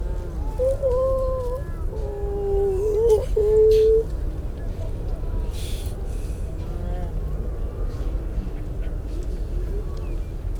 Unnamed Road, Louth, UK - grey seals soundscape ...
grey seals soundscape ... mainly females and pups ... parabolic ... all sorts of background noise ...